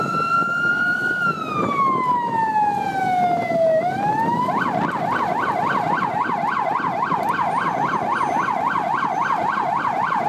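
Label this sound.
siren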